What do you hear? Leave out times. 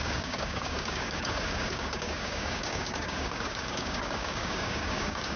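The small 15-inch-gauge steam locomotive 'The Bug' running on the line, heard up close from its own injector pipe: a steady rumble and clatter of the running gear and track.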